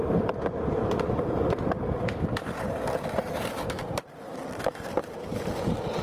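Skateboard wheels rolling on concrete with a steady hum, broken by a number of sharp clacks as the board's tail and trucks hit the ground and a concrete ledge. The rolling drops away briefly near the middle, then picks up again.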